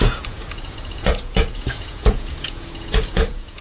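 The metal tines of an old hand-held bread-dough tool are pressed down onto paper on a tabletop to stamp texture. They make about six separate light taps, spaced irregularly.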